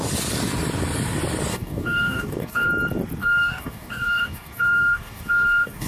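Backup alarm of a military HEMTT fuel tanker truck beeping six times at a steady pace, about one and a half beeps a second, over the truck's running engine. Before the beeps, a steady engine rumble.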